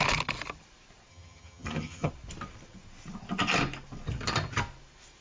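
Clunks, knocks and rubbing as a heat-wrapped exhaust downpipe is handled in a bench vise and lifted out: a loud scraping rustle at the start, a few sharp clicks about one and a half seconds in, then more knocks and rubbing around three and a half seconds in.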